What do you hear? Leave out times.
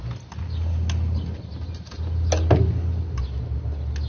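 Plastic clicks and rattles of a car's fuse and relay module and its wiring connectors being handled.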